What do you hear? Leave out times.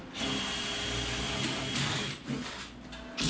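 A power tool runs in two bursts.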